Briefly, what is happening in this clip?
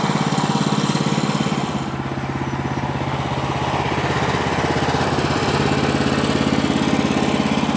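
Woodland Mills HM130MAX bandsaw mill running steadily, engine and blade loud as the sawhead is pushed through a pine log.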